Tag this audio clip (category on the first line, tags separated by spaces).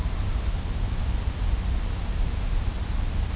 Soundscapes > Nature
meadow nature field-recording alice-holt-forest